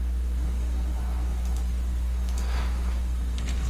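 A few computer mouse clicks, about two and a half seconds in and again near the end, over a steady low hum.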